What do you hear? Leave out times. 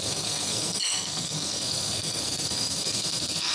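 A non-stick frying pan set down on an induction hob with a knock.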